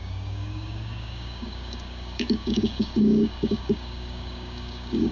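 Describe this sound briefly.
Hard drive with corrupted disk firmware running.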